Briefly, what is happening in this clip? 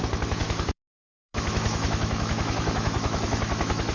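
Helicopter rotor chop with a fast, even beat of pulses over a steady engine drone.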